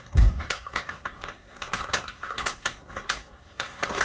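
Cut heat-transfer vinyl being weeded by hand: waste vinyl peeled off its clear carrier sheet with a run of quick, irregular crackles and ticks. A dull knock on the table comes about half a second in.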